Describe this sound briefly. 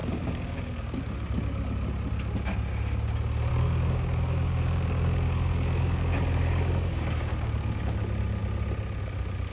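Diesel engine of a JCB backhoe loader running steadily, revving up several times as it works.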